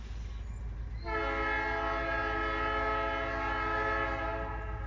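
Diesel locomotive air horn sounding one long, steady blast of several tones at once. It starts about a second in and stops just before the end, over a low steady rumble.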